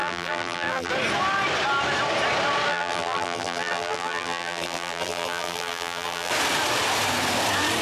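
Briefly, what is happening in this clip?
A field of dirt-track modified race cars running laps together, several V8 engines revving up and down at once as the cars go into and out of the turns.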